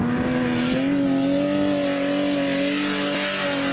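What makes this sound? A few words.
car engine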